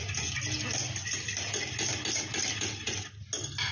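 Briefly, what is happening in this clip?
A spoon stirring a thick yogurt-and-spice marinade in a bowl: quick, repeated scraping and clinking against the bowl.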